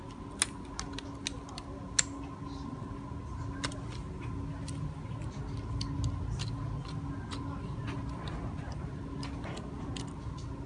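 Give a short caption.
Small clicks and ticks of hands handling a notebook's plastic top case and pulling a thin cable free.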